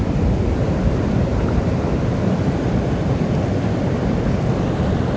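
Steady rush of a monsoon-swollen mountain river running in whitewater rapids over rocks.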